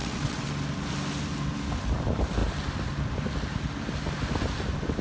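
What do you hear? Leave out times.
A motorboat engine hums steadily under wind buffeting the microphone and water rushing and splashing past the hull.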